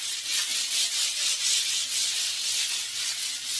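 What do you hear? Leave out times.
A wall being sanded by hand with sandpaper.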